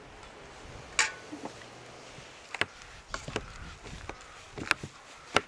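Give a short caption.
A handful of sharp, irregularly spaced knocks and clicks, like light blows or taps on wood, over a faint steady hiss.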